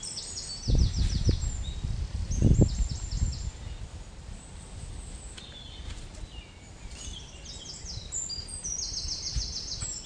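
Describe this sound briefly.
Small birds singing over and over: short high buzzy trills and chirps in quick succession.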